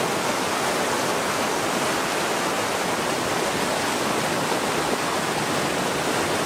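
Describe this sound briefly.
River rapids: whitewater rushing steadily over rocks.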